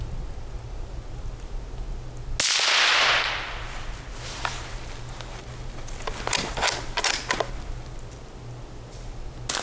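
A single rimfire rifle shot at a western gray squirrel: a sharp crack about two and a half seconds in, with an echo trailing off over about a second. A few seconds later comes a quick cluster of sharp clicks.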